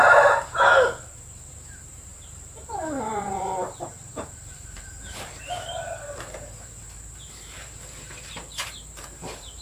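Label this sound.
rooster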